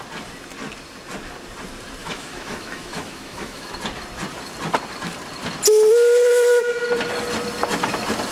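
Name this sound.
steam train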